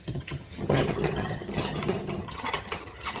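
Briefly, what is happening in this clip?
Light clicks and rattles of kitchen handling.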